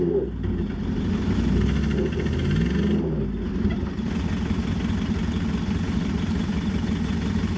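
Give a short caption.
Engine revving in repeated surges.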